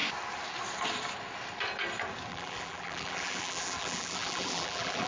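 Wind noise on a camcorder microphone outdoors in the snow: a steady hiss broken by several short rushes, the loudest about four and a half seconds in.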